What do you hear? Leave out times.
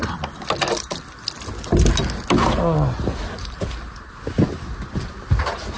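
A bunch of keys jangling and clicking against a brass padlock as it is unlocked, with a run of sharp clicks and knocks.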